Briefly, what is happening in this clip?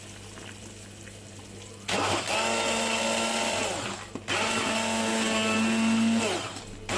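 Electric hand blender puréeing boiled vegetables for carrot soup in a pot.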